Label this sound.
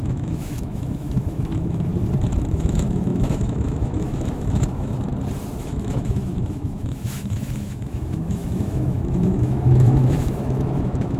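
car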